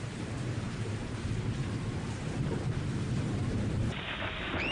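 Steady rain with a low rumble of thunder. Near the end a high whistle rises quickly in pitch and then holds.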